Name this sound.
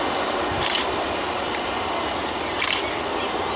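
jet engine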